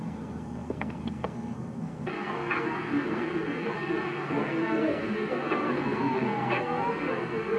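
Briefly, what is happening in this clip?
Emergency vehicle siren wailing slowly up and down on the street below, over a din of voices and traffic.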